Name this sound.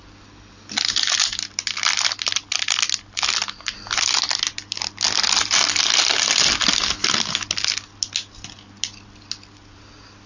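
plastic bag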